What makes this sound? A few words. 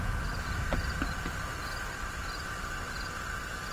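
insects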